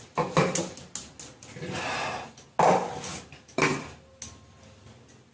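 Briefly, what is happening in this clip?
Kitchen containers and utensils being handled: a run of light clicks and clatters.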